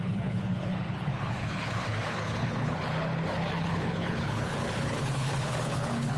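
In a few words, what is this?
race car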